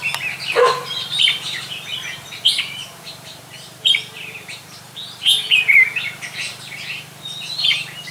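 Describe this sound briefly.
Oriental magpie-robins singing and calling.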